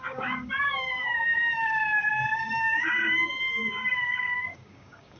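Baby macaque crying: a few short squeaks, then one long, high-pitched, slightly wavering scream of about four seconds. It is a distress cry, which the keeper puts down to fear of a new cameraman.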